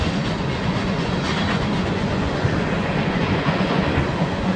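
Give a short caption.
Mixed freight train rolling past: a steady rumble of the cars' wheels on the rails.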